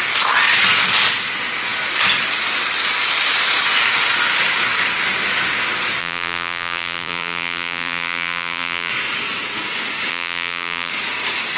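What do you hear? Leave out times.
Lego 9V train motors running, with the plastic wheels rattling and clicking over the track, and several sharp clicks.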